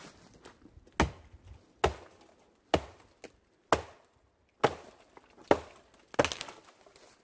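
Hatchet chopping into the base of a small pine trunk: about seven sharp wooden blows, a little under a second apart, with a quick run of cracks after the last of them.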